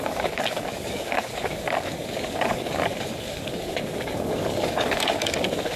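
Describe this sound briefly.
Mountain bike ridden fast down a rough, stony and muddy lane: a steady loud rumble of tyres on the loose surface with the bike rattling.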